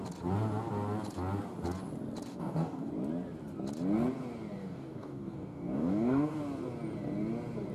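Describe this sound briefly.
Trials motorcycle engines revving in short, quick blips, the pitch sweeping up and down as riders work the throttle through an obstacle section, mixed with repeated single-lens-reflex camera shutter clicks.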